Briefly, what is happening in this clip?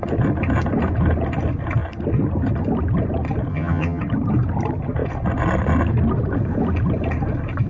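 Muffled underwater sound as heard through a submerged camera housing: a steady low rush of moving water with many faint scattered clicks.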